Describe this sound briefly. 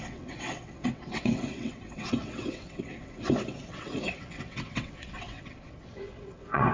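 Coarse salt grains pattering in small scattered ticks as they are shaken from a ceramic mug onto sliced chillies in a glass jar.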